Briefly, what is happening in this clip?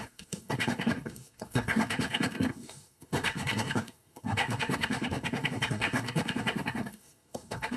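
A coin scratching the coating off a lottery scratch-off ticket in quick rapid strokes.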